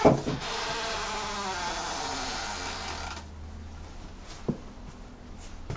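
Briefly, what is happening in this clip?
Wooden wardrobe creaking as a drawer is worked open, with a few wooden knocks.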